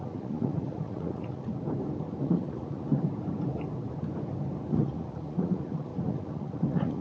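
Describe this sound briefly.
Passenger train running, heard from inside the carriage.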